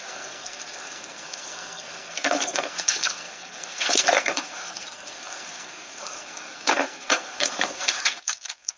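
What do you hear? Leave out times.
Small steel hand tools handled on a workbench.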